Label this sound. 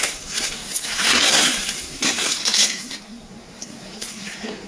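footsteps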